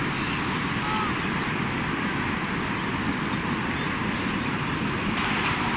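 Floodwater rushing steadily across flooded fields, a constant noisy rush with no distinct events.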